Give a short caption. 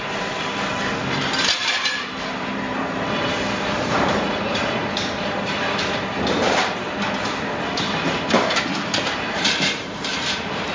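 Metal-workshop noise: irregular metallic clanks and knocks over a steady machine hum, with water sloshing.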